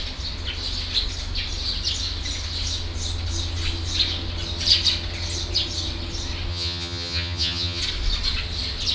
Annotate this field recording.
In the temple plaza, Traffic Sound, Birdsong, Zoom H6 MS+ Rode NT4